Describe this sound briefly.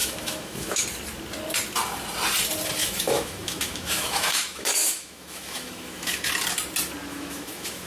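Cutter knife scraping and scratching over 3D-printed lightweight PLA, with many sharp clicks and snaps as stringing and brims are cut and broken off the printed parts.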